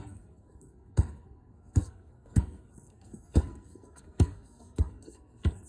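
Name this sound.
basketball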